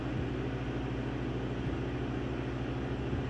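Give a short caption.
Laser engraver running as it burns a design into a wooden board: a steady machine hum and whir, with faint irregular low ticks.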